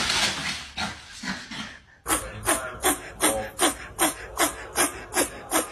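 Hairless Sphynx kitten meowing over and over, a short call falling in pitch about two and a half times a second, starting after about two seconds of indistinct noise.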